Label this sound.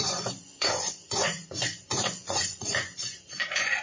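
spoon stirring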